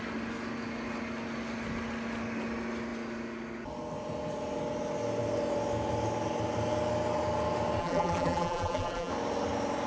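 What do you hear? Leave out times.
Model railway diesel locomotive running on the layout: a steady whirr of motor and gears with wheel noise on the track.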